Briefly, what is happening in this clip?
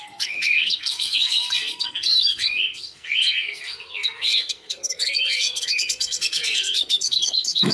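Small birds chirping in quick, repeated short calls.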